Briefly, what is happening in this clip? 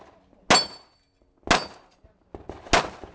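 Pistol shots at steel targets.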